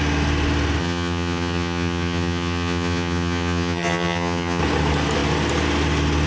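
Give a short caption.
Farm tractor engine running steadily under load while a rotary puddling harrow churns a flooded rice paddy.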